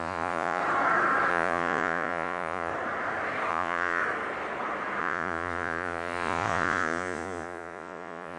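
Cessna 208B Grand Caravan's single turboprop engine running as the aircraft flies the circuit, a steady rushing noise that swells and eases several times, with a faint steady whine.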